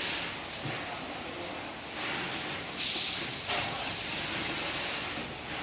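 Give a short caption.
Compressed air hissing from the case packer's pneumatic vacuum gripper in two long spells.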